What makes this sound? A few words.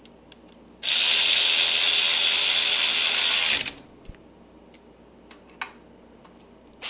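electric ratchet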